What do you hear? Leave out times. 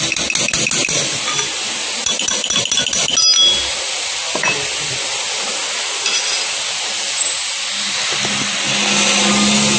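Metal lathe running as a cutting tool turns a motorcycle magneto flywheel housing, a steady machine hum.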